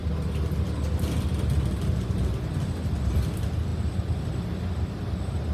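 Transit bus heard from inside its cabin while driving: engine and road noise as a steady low rumble.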